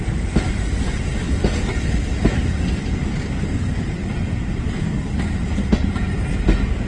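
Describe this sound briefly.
Q class steam locomotive pulling away.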